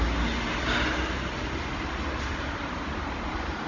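Low, steady rumble of a train at a railway station, strongest in the first second or so.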